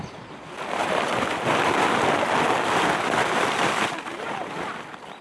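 A dry rustling and crackling noise made of many small clicks, swelling about a second in, holding for about three seconds and fading near the end.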